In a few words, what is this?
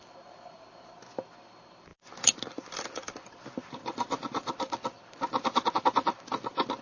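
oil filter cutter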